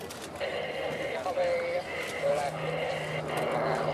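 Indistinct voices of spectators nearby over the distant drone of a formation of Merlin-engined warbirds, an Avro Lancaster with a Hawker Hurricane and Supermarine Spitfire; a steady low engine hum comes in about halfway through.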